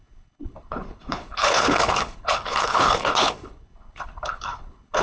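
Crunching of a chocolate-coated mint finger biscuit being bitten and chewed. The crunches come in a run from about half a second in and are loudest midway, with a few shorter ones near the end.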